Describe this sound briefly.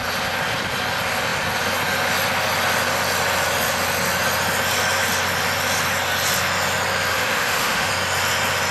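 Caterpillar D6C crawler dozer's diesel engine running steadily under load while it pushes dirt with its blade.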